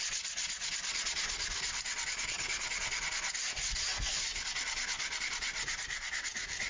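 Hand sanding with 400-grit sandpaper on the aluminium rail seat of a CNC router's Y-axis, in quick, even back-and-forth strokes. It is the final smoothing of the mounting surface, so that no dirt sits under the new rail.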